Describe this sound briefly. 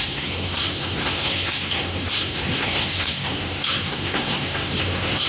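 Automatic mascara filling, plugging and capping machine running: a steady hiss over a low hum.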